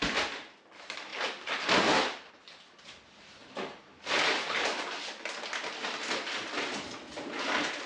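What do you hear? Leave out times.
Paper flour sack rustling and flour being scooped and scraped out for weighing, with scattered knocks and clatter.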